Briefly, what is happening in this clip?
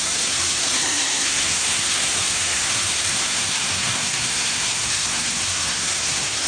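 Water of a waterfall and its creek cascading over rock ledges: a steady rushing that jumps in loudness and tone at each change of shot.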